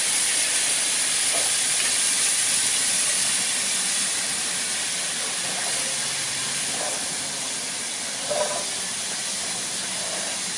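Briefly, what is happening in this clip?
BR Standard Class 5 4-6-0 steam locomotive 73156 running slowly light engine, giving off a steady hiss of escaping steam that grows louder as it approaches and eases as it passes.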